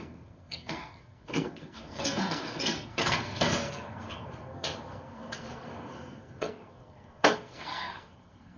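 Irregular metallic clinks, knocks and scrapes as a metal decor hook is bent with a makeshift tool. The clinks are busiest a couple of seconds in, with one sharper knock near the end.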